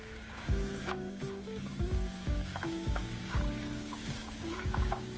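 Chicharrón, onion and diced tomato frying in a pan, sizzling steadily while a wooden spatula stirs them, with scrapes and light knocks against the pan.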